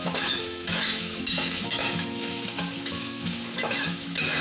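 Slotted metal spatula stirring grated coconut, cashews and curry leaves frying in ghee in an aluminium pressure cooker: a sizzle with repeated scrapes of the spatula against the pan.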